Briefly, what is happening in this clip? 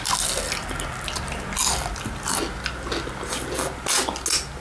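Close-miked eating sounds: chewing and biting into crisp fried fish, with irregular crunches, a few of them louder, scattered throughout.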